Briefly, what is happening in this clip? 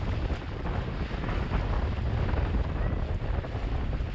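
Wind buffeting an action camera's microphone and water rushing and spraying along a windsurf board as it sails fast, a loud, steady rush.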